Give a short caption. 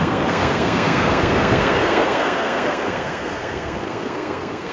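Small surf breaking and washing up a sandy shore.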